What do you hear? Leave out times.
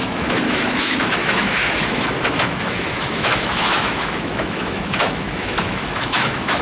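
Irregular sharp clicks and scrapes of a small metal pick working on the plastic cartridge-contact housings of a laser printer, over a steady loud background noise.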